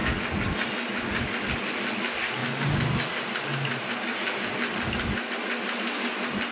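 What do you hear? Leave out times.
Barber's scissors snipping rapidly over a comb during a haircut, a run of fine clicks, over a steady low hum.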